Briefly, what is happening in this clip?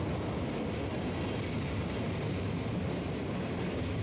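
NS double-deck intercity train running past close by along the station platform.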